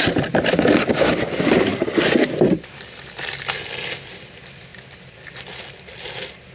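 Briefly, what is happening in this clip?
Packaging crinkling and tearing as new front shock absorbers are unwrapped by hand.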